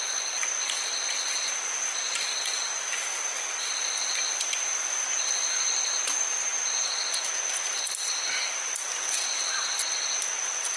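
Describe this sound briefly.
Tropical forest insects calling: one holds a steady, high-pitched buzz while another chirps in short, regular pulses, over an even background hiss.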